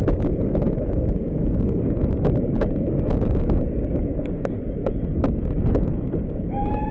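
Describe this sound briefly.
Wind rush and running noise of a steam-hauled train at speed, heard from an open carriage window, with scattered sharp clicks.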